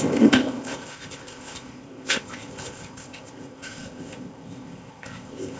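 Indian ringneck parrot's wings flapping in a burst of quick beats as it takes off. This is followed by a sharp click and a few faint scattered ticks.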